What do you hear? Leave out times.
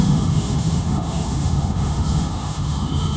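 Blackboard duster rubbed back and forth across a chalkboard, wiping off chalk writing in a long run of repeated strokes.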